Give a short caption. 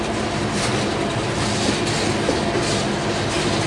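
Loaded freight cars of a long tank train rolling past with wheel clatter on the rails.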